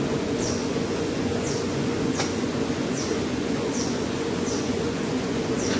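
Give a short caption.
Outdoor ambience.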